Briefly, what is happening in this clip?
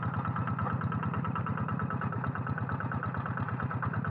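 Single-cylinder diesel engine of a Quick G3000 Zeva hand tractor chugging steadily under load as it pulls a harrow through a flooded rice paddy. It grows gradually louder as the tractor comes closer.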